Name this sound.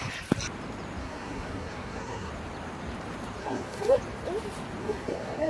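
duck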